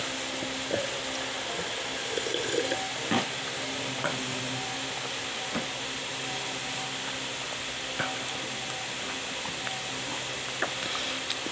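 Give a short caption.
Steady background hiss with a faint low hum, broken by a few light clicks and knocks.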